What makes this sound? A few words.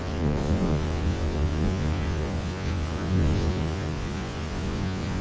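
rainstorm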